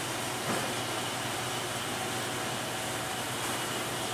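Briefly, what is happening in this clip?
Wood-Mizer LT50 bandsaw mill running steadily.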